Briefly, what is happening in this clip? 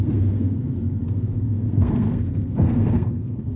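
Ford Transit minibus on the move, heard from inside the cabin: a steady engine and road rumble.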